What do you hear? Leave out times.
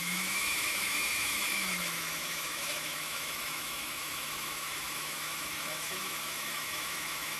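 Countertop blender running, blending a pink strawberry and strawberry-yogurt mixture with a steady motor hum.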